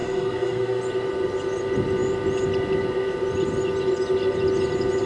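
A steady mechanical hum made of several pitched tones, with small birds chirping faintly in short high notes above it. A rough, rustling noise joins about one and a half seconds in and fades after a couple of seconds.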